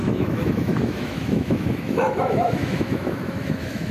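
A dog's short bark about two seconds in, over steady wind noise on the microphone.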